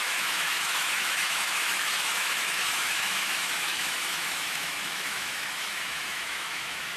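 Bachmann OO gauge Class 47 model diesel locomotive and its tank wagons running past on the track, giving a steady rushing noise from the motor and wheels. It is loudest a second or two in as the locomotive goes by, then slowly fades as the wagons follow.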